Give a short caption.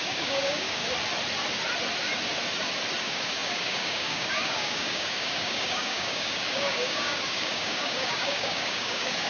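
Curtain waterfall, many thin streams pouring down a cliff face into a rocky pool, making a steady, even rush of water. Faint voices of people in the pool come through it now and then.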